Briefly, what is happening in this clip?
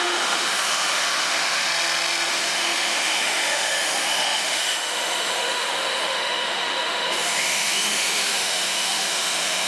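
Two-stroke chainsaw revved up and cutting into a door, its engine note sagging and wavering under load.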